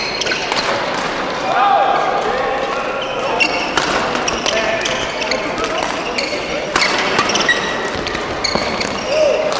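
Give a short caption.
Badminton doubles rallies on an indoor court: sharp racket strikes on the shuttlecock at irregular intervals, mixed with short squeaks of court shoes on the floor, over voices from around a large hall.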